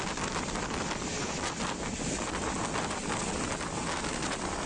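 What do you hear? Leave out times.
Wind rushing over the microphone at the open window of a moving train, with the train's running noise underneath; a steady, loud buffeting rush.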